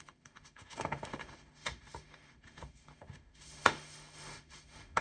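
Paper bills and cash envelopes being handled: soft rustling with a few sharp taps, the loudest about four seconds in and another just over five seconds in.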